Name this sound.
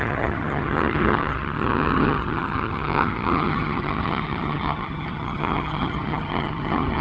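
aircraft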